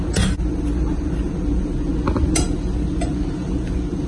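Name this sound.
spoon and pot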